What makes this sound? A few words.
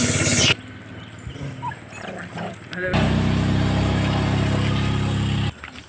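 auto-rickshaw engine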